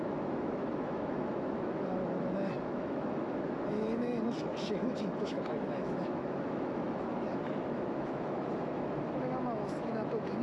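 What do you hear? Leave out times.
Steady roar of a Boeing 777-300ER airliner cabin in flight: engine and airflow noise.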